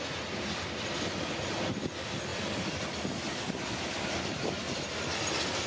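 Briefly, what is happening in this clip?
Loaded coal hopper cars of a freight train rolling past: a steady rumble of steel wheels on rail with clicking as the wheels cross the rail joints.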